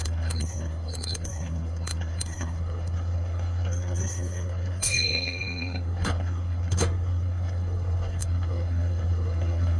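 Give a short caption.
Honda car parts rolling, sliding and knocking across a wooden floor in a chain reaction: a low rumble of rolling metal that rises and falls in pitch.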